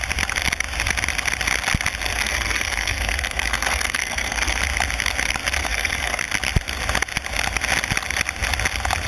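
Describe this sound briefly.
Car driving on a wet road in heavy rain: a steady hiss of rain and tyre spray over a low rumble, with a few sharp taps now and then.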